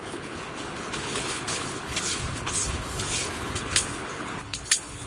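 Rustling and light clicking as the aluminium pole sections of a Helinox Lite Cot and its nylon fabric are handled and fitted together, with a few sharper clicks about four and five seconds in.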